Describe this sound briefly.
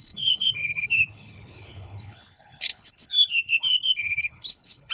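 Brown-chested jungle flycatcher singing.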